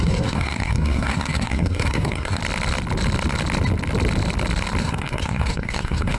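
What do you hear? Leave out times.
Wind rushing over a road bike's handlebar-mounted camera microphone, with tyre and road noise, while riding.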